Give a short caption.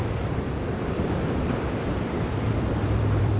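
Wind buffeting the microphone over waves and surf breaking, with a low boat-engine drone that comes and goes during the first two-thirds.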